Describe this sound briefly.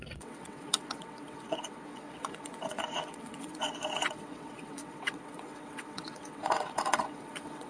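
Close-up eating sounds: chewing and slurping food from a spoon, with sharp clicks of a metal spoon and fork against a ceramic bowl.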